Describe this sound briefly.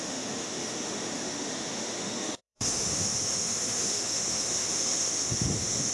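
Steady, high-pitched, even drone of a cicada chorus in coastal bush, with some wind on the microphone.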